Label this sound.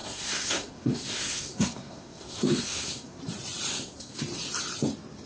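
broom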